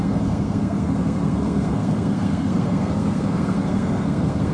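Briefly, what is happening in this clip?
Tour coach's diesel engine running steadily as the bus moves slowly, a heavy low rumble.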